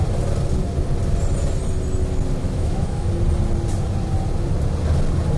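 Interior of a 2018 Gillig Low Floor 29-foot CNG transit bus under way: the engine and road noise make a steady, loud low rumble, with faint steady tones over it.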